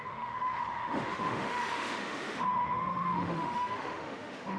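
A Corvette's tyres squealing in a long, wavering screech as the car spins out on pavement, with the engine revving beneath. A harsher skidding hiss swells over the first half.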